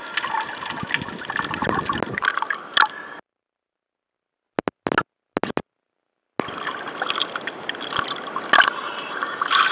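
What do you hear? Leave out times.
Water sloshing and gurgling around an action camera's waterproof housing held underwater, with many sharp knocks and clicks.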